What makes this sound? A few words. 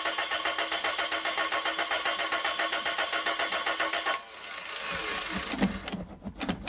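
engine starter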